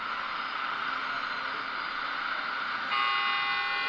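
Radio-controlled Liebherr 946 excavator model running steadily as it dumps its bucket and swings back. About three seconds in, a horn-like multi-pitched tone sounds and holds steady for over a second.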